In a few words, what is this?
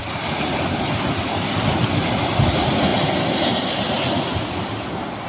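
ocean waves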